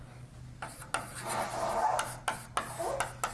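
Chalk writing on a blackboard: irregular sharp taps and scratchy strokes, with a longer stretch of scraping about half a second in.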